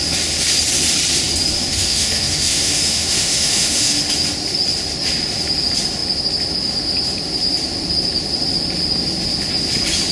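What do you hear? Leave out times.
Steady, high-pitched drone of insects trilling in the woods.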